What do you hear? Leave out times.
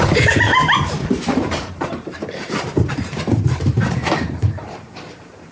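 A small dog tearing around the house after a bath: quick thuds and footfalls on carpet.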